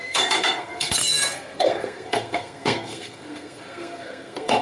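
A small metal spoon clinking and tapping against a spice container and the frying pan while black pepper powder is spooned in: a series of sharp clicks, with one ringing clink about a second in.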